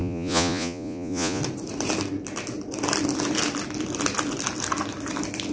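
Crinkling and rustling of something being handled in the hands, a run of short irregular crackles.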